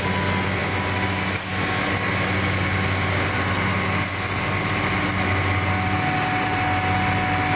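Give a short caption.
CKE 18-inch, 185-watt, 1400 rpm exhaust fan running steadily: a rush of air over a steady motor hum.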